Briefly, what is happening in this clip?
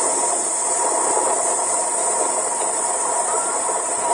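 Steady hiss and rumble of a train out of sight.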